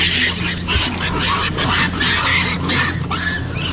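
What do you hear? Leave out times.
A troop of Japanese macaques (snow monkeys) calling, with many short overlapping squeals and chirps, and sharp clicks scattered through.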